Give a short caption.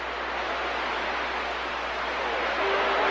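CB radio speaker carrying a weak incoming transmission: a distant station's voice deep in static, in two stretches, hardly readable.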